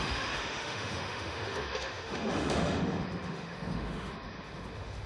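A sharp hit as something is yanked, then a long rumbling, rushing noise that swells again about two and a half seconds in and fades.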